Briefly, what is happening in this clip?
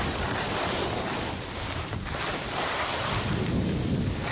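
Wind buffeting the microphone of a skier's camera, over the hiss and scrape of skis on packed, chopped-up snow.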